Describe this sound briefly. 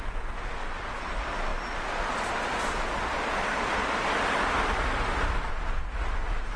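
Steady low rumble of traffic and diesel construction machinery.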